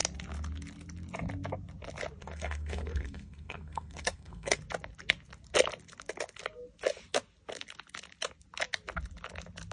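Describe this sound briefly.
Wet hands working a bar of Dove shea butter soap into thick lather, squeezing and rubbing the foam: a continuous run of quick wet crackles and squelching clicks.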